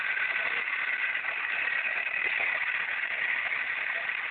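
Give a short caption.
Small battery-powered electric motor of a homemade toy tractor whirring with a steady high whine as it drives along pulling a loaded trolley.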